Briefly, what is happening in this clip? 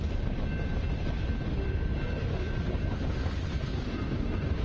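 Freight cars of a long mixed freight train rolling past close by: a steady rumble and rattle of steel wheels on rail with clickety-clack over the joints. Thin, steady high-pitched whines ride over it throughout.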